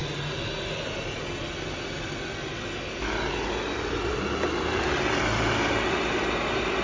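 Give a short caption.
Roborock S7 robot vacuum running, its suction fan giving a steady rushing noise.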